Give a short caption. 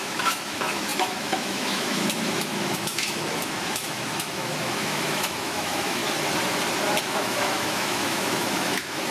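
Food sizzling with a steady hiss.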